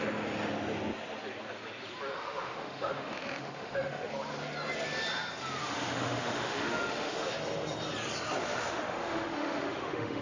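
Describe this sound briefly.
Race trucks' diesel engines running on the circuit as the trucks drive past one after another, the engine tones coming and going.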